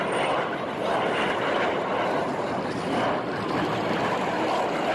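Formation of aerobatic jet aircraft flying past overhead, their engines a loud, steady rushing noise.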